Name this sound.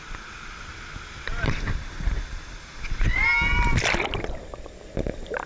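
splash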